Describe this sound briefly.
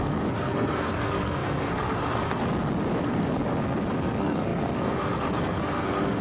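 Open-cockpit ultralight aircraft in flight: its engine running under heavy wind rushing over the microphone.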